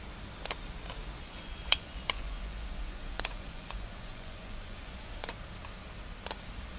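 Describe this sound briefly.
Computer mouse clicking.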